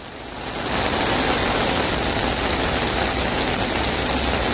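Heavy rain falling on a flooded street while floodwater gushes up from a storm drain: a steady rushing noise that swells in over the first second and then holds.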